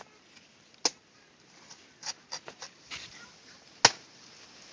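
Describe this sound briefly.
Cleaver chopping into the fibrous husk of a green coconut: about ten sharp, irregular strikes.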